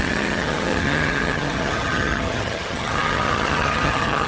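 Jeep Wrangler's engine labouring through deep mud, its note sagging, then rising again under more throttle about three seconds in, and dropping near the end.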